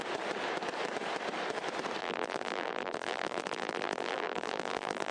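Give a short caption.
Fireworks crackling: a dense, unbroken mass of small pops and crackles running together, loud and steady with no single big bang standing out.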